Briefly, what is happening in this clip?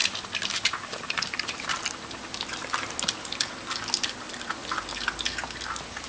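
Miniature Pinscher gnawing and chewing a piece of raw chicken, a steady run of irregular crunching clicks and smacks.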